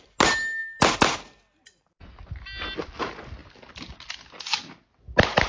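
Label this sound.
pistol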